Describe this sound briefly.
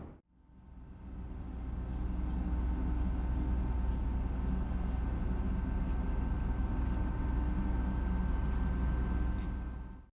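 Passenger ferry's engines running with a strong low hum under wind and water rush on the open deck.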